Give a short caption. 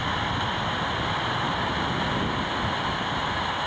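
Airbus A330 twin-jet airliner on landing approach with gear down, its engines making a continuous rumble.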